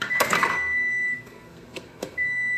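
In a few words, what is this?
microwave oven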